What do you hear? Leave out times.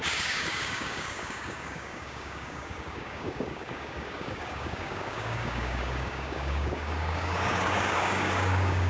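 City street traffic.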